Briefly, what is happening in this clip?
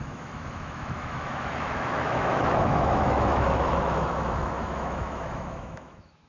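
1967 Oldsmobile Toronado with its 425 cubic-inch V8 driving past.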